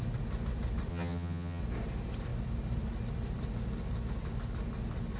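Graphite pencil scratching faintly on drawing paper in many short strokes as a line is sketched, over a steady low hum.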